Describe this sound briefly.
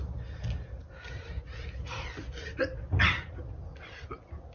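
A man breathing hard from exertion.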